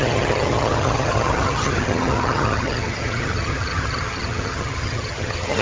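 Honeybee swarm buzzing steadily as it is hived, the bees clustered on a frame being moved into the hive box. A steady low rumble lies underneath, with a faint regular ticking and two light clicks.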